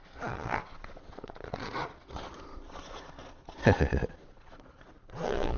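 Handling noise of a clear plastic shield and fabric inflatable dog collar being worked together at the zipper: short, irregular rustles and scrapes, with a sharp knock about four seconds in.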